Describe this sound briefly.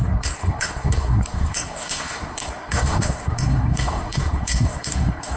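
Metal spoon clinking against a small glass bowl while stirring aloe vera gel.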